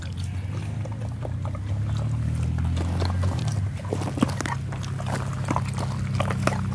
Rushall Farm, Scratchface Lane, Bradfield, UK - Pig and donkeys
This is the sound of the pig at Rushall Farm getting some leftovers. You can hear her noisily eating and the sound in the background is the braying of a pair of donkeys in a nearby field. There are alpacas here as well, but they don't make much sound.
Reading, UK